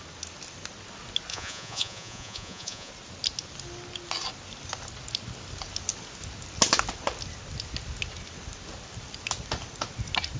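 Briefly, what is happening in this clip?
Small battered fish deep-frying in oil in a metal wok, the oil crackling and popping irregularly.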